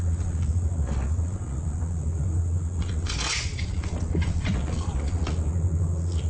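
Metal clinks and knocks from outboard lower-unit parts and tools being handled during reassembly, with one sharp, loud knock about three and a half seconds in and a few lighter clicks around it.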